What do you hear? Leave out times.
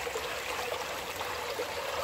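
Small creek running fast and swollen after heavy rain, a faint steady rush of flowing water.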